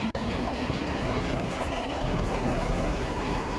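Intamin LIM launched inverted coaster train speeding out of its launch tunnel: loud, steady rush of wind and rattling wheel noise on the track. Riders start screaming near the end.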